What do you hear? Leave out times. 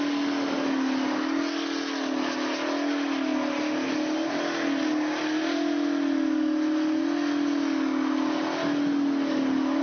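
Twin-turbo V16 engine of a Mack truck held at high revs through a tyre-smoking burnout: a loud, steady engine tone whose pitch wavers slightly as the rear tyres spin.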